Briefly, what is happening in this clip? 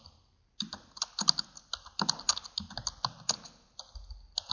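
Typing on a computer keyboard: quick runs of keystrokes.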